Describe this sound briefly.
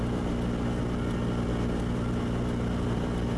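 Steady cabin noise inside a 1990 Toyota 4Runner driving on snow: the heater blower running on high, with engine and tyre noise underneath. It is loud, with a steady hum that does not change in pitch.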